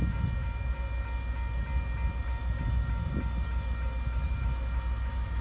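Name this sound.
train horn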